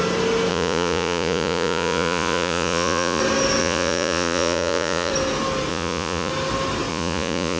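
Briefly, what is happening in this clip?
Abbot self-propelled gun's Rolls-Royce K60 multi-fuel engine running as the tracked vehicle drives along a street.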